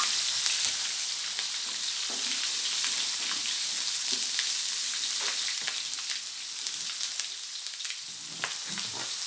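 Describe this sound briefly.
Shredded lemongrass deep-frying in hot oil in a wok: a dense, hissing sizzle that is loudest just after it goes in and gradually dies down. Scattered clicks and scrapes come from a metal spatula stirring it in the wok.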